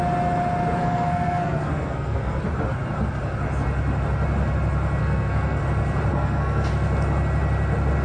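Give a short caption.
A train running, with a steady low rumble.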